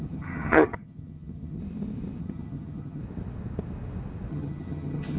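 Steady low rumble of Space Shuttle Discovery's rockets during ascent, carried on the launch broadcast. A brief, sharp burst of sound cuts in about half a second in.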